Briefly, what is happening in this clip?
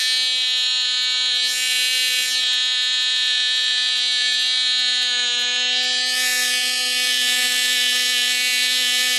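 Cox TD .049 glow engine, a tiny two-stroke model-plane engine, running flat out with a loud, high-pitched, steady buzz.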